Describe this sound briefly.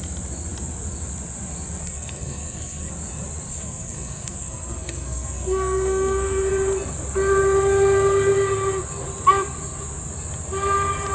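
Steam locomotive whistle blowing the grade-crossing signal: two long blasts, a very short one.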